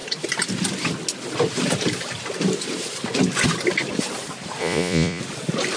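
Choppy sea water slapping and lapping against the hull of a small fishing boat, with irregular knocks and splashes and no engine running.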